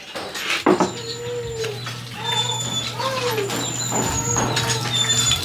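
A few short animal cries, each rising and falling in pitch, over a steady low hum, with a sharp knock about half a second in and faint high chirps.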